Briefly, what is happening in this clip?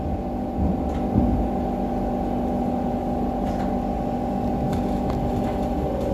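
Inside a Renfe Cercanías electric commuter train standing at a platform: a steady hum from the train's equipment.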